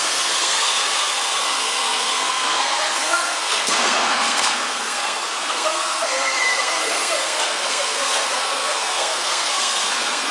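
C/Z purlin roll forming machine running, with steel strip feeding through its forming rollers: a steady mechanical noise.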